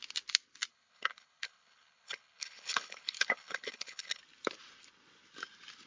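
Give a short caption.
A wood campfire crackling.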